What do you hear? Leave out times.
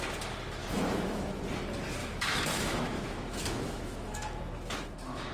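Steel pipe livestock pens clanging and banging as bison are moved through the pens.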